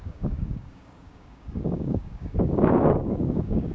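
Wind buffeting an outdoor camera microphone in uneven gusts, with a lull about a second in and a stronger gust near the end.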